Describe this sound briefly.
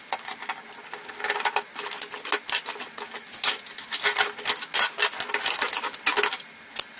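Irregular clicks, taps and scrapes of screwdrivers and small metal parts on a laptop's metal chassis as it is unscrewed and taken apart, with parts knocking on a wooden bench.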